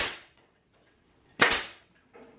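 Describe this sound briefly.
Pneumatic 18-gauge brad nailer firing brads into pallet-wood boards.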